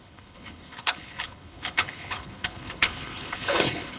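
Scattered sharp clicks and knocks of a trackside telephone being handled in its metal cabinet as the handset is taken up, with a short rustle near the end.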